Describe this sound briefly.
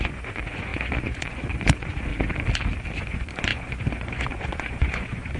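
Irregular crackling clicks over a low rumble and a steady high hiss.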